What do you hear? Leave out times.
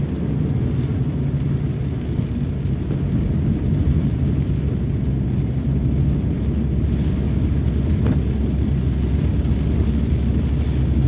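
Cabin noise of a Toyota Rush on the move on a wet road.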